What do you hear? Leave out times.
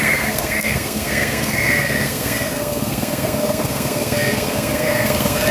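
Motorboat engine running at a steady drone.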